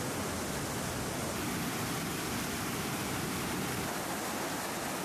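Fast mountain river rushing over rocks and rapids: a steady, even rush of water with no changes.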